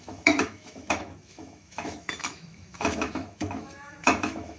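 A wooden khakhra presser knocking and rubbing as it is pressed down on a khakhra on a hot tawa, in irregular knocks about two or three a second. A brief pitched cry, like a small voice, sounds about four seconds in.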